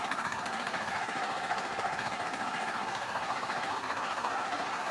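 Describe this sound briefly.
2022 Kawasaki KLR 650 Adventure's single-cylinder engine, recorded loud and close.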